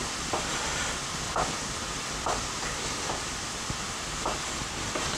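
Kitchen knife slicing tomatoes on a wooden cutting board: about five separate knocks of the blade on the board, roughly one a second, over a faint steady sizzle from a pan of vegetables frying on low heat.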